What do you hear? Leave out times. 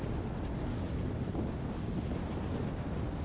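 Wind rushing over the microphone of a skier gliding fast downhill on cross-country skis, with the skis hissing on the snow.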